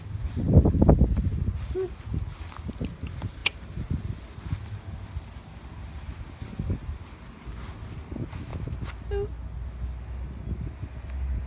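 Footsteps on a concrete sidewalk over a steady low rumble on a phone microphone, with a louder burst of rumble about a second in.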